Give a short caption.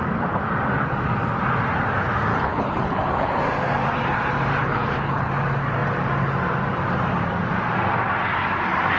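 Steady road traffic rushing past close by.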